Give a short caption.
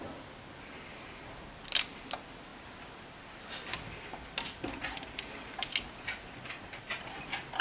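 Scattered clinks and knocks of hot glass canning jars being lifted from a pressure canner with a metal jar lifter and set down on a towel.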